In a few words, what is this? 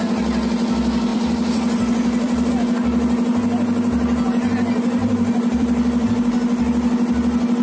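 boat engine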